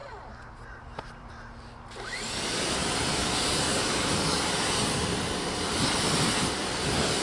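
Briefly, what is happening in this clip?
Pressure washer running and spraying water onto a car.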